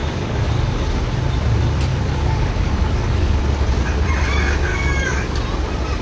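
A rooster crows once about four and a half seconds in, a single call lasting about a second, over a steady low rumble.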